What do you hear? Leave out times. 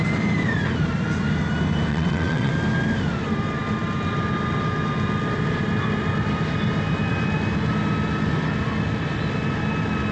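MAN Lion's City G CNG articulated bus's natural-gas engine and Voith automatic gearbox under way, under a steady low engine drone.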